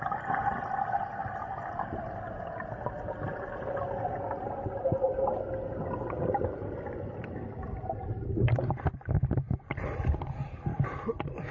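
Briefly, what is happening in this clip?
Muffled underwater water wash heard through a diving camera, with a tone slowly falling in pitch.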